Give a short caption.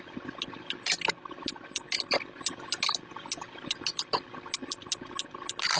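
Silicone pop it fidget toys being popped as fast as possible.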